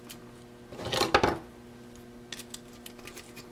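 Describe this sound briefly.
Handling noise from a stripped floppy drive's metal chassis as a part is worked out of it.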